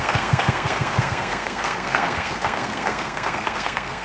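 Large seated audience applauding steadily, thinning a little near the end.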